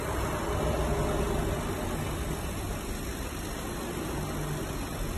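Laser cutting machine running: a steady rushing of fan and air noise over a low hum.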